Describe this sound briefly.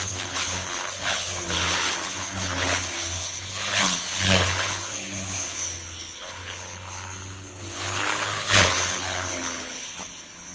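Align T-Rex 500X electric RC helicopter in flight: a low rotor drone under a thin high whine, swelling loud as it passes close and fading as it moves off, with sweeping shifts in pitch on each pass.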